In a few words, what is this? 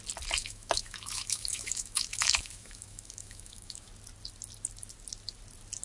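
noodles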